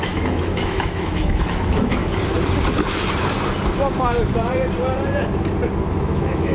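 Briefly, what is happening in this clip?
High-reach demolition excavator with a hydraulic crusher pulling down a brick building: its diesel engine runs steadily under the crunching, clattering and knocking of breaking masonry and falling debris.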